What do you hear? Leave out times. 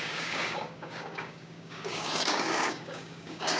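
A man slurping hand-cut kalguksu noodles: three long, noisy slurps.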